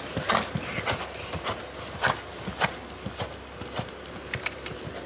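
A pony's hooves going over ground poles: a series of irregular knocks and thuds, the sharpest about two seconds in.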